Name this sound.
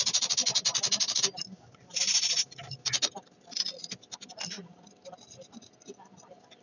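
welding arc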